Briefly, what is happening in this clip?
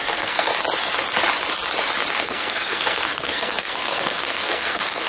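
Steady rain sound: an even hiss of countless small drop patters that does not change.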